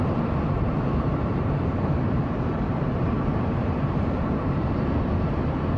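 Steady road and wind noise of a car driving at speed, heard from the passenger-side window.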